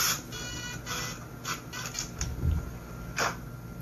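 Light clicks and knocks of a plastic copier developer unit being handled and picked up, with a low thump a little past the middle and a sharper click a bit past three seconds in.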